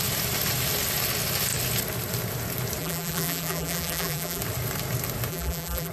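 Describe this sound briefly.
Pieces of starch-dusted chicken breast sizzling as they fry in oil in a nonstick frying pan.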